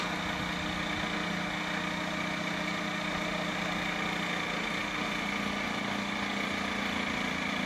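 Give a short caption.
Corded electric jigsaw running steadily as its blade cuts through a plywood sheet.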